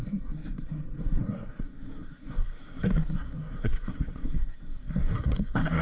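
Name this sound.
motorcycle crash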